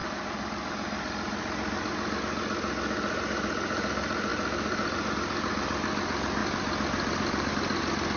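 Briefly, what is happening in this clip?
Mercedes OM 926 LA 7.2-litre inline-six turbodiesel running at a steady idle, out of the truck on a stand.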